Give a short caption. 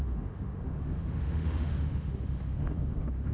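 Wind rushing over the microphone with engine noise underneath, from a camera riding at highway speed.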